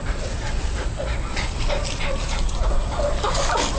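Dog whining faintly in short, scattered whimpers, with a few light clicks near the end.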